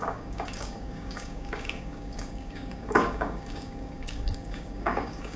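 Hands squeezing raw chicken pieces through a thick egg-and-flour marinade in a glass bowl: faint, intermittent wet squishing, with a few slightly louder squelches about three and five seconds in.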